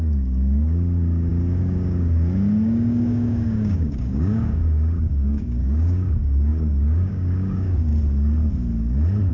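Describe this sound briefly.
Snowmobile engine running under way, its pitch rising and falling again and again with the throttle.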